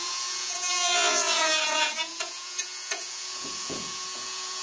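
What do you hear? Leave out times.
A small power tool's motor whines as it cuts into the model plane's plywood and balsa fuselage structure. Its pitch sags under load and picks up again, and it stops and restarts several times.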